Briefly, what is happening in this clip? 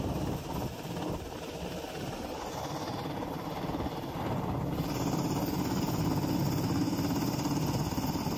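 Helicopter hovering overhead with a load slung on a long line: steady, loud rotor and engine noise.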